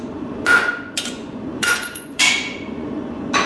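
Hand hammer striking a hardened, blue-tempered steel bar held in tongs over the anvil: about five sharp, ringing blows roughly a second apart, the first few each followed by a lighter tap. The blows are meant to snap the bar as a toughness test, and the blue-tempered steel resists breaking.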